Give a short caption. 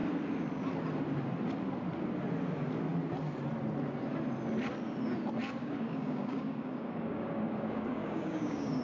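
Sports-prototype and GT race cars passing at speed one after another, a near-unbroken run of engine sound in which each car's note drops in pitch as it goes by.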